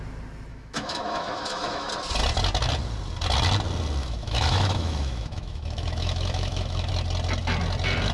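Flatbed pickup truck's engine starting about one and a half seconds in, revved up twice, then running steadily.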